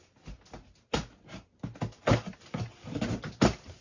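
Cardboard box being cut and pulled open with a box cutter: an irregular run of scrapes, rips and knocks from the cardboard and its packing tape.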